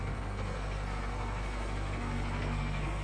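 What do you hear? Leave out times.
Farm tractor's diesel engine running steadily under load.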